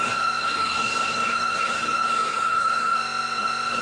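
Electric motor-generator test rig running steadily with a high-pitched whine; a second, higher tone joins a fraction of a second in.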